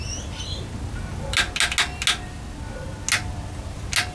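Six sharp clicks from a rotary switch on the front panel of a Telequipment D43 valve oscilloscope being turned through its detents. Four come in quick succession about one and a half seconds in, then two single ones about a second apart, over a low steady hum.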